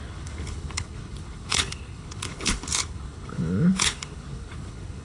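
Nikon F 35mm SLR being worked by hand: its mechanical focal-plane shutter fires with two loud sharp clicks, about one and a half seconds in and about three and a half seconds in, with smaller clicks of the camera's mechanism in between.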